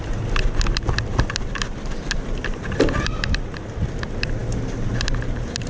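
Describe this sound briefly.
Bicycle rolling over a stone-slab pavement: irregular sharp clicks and rattles as the wheels cross the slab joints, over a steady low rumble of tyre and wind noise.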